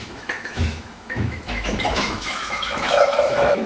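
Wine poured from a glass bottle into a glass, gurgling for about two seconds, after a few light knocks of glass being handled in the first second.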